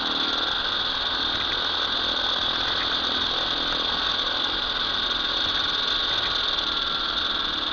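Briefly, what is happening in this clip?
Top 80 paramotor's two-stroke engine being started.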